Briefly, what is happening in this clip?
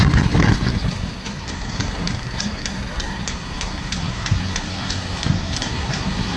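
Traffic heard from a moving bicycle, with a steady wind rumble on the microphone.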